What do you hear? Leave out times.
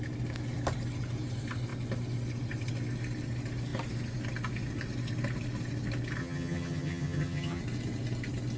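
GE Profile top-load washer draining: a steady low pump hum with water rushing through, and scattered light clicks.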